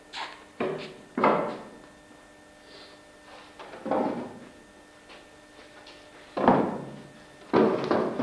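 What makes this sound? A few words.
knocks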